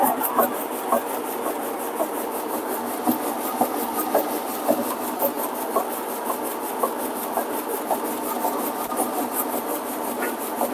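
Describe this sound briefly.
Print shop machinery running steadily, with a fast, even rhythm of ticks.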